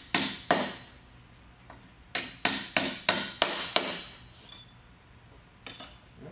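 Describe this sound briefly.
Small hammer striking a pin punch to drive a roll pin into a pallet jack hydraulic unit's housing: sharp metallic taps in two quick runs of about eight blows each, with a pause between.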